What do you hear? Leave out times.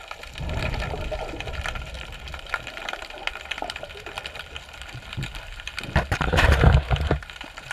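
Underwater sound picked up by the camera: a constant crackle of small clicks, with three bursts of low rushing water noise as the camera moves through the water.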